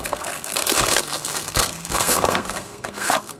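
Crinkling and tearing as a sealed trading-card hobby box is unwrapped and its cardboard lid pulled open by hand: an irregular run of crackles and rustles.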